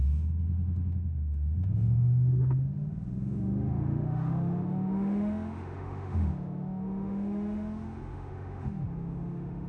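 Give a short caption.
Straight-piped, catless Dodge Charger Scat Pack 392 HEMI V8 accelerating hard: the exhaust note climbs in pitch through the revs, drops back abruptly on three upshifts and climbs again.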